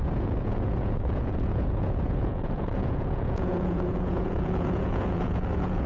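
Scooter riding at highway speed, heard from a helmet-mounted camera: loud, steady wind rush over the microphone, with a steady engine hum coming up about three and a half seconds in.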